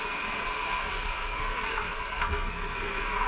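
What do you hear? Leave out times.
A steady hiss with no breaks, its energy mostly in the upper middle range.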